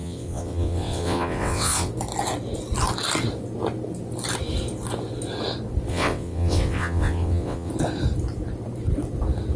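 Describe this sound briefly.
Crunchy food being bitten and chewed.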